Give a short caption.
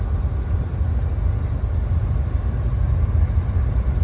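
Diesel locomotive at the head of a CSX freight train approaching on the line, its low engine and rail rumble growing steadily louder as it nears.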